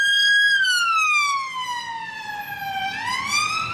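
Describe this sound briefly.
UK police BMW patrol car's siren on its wail tone.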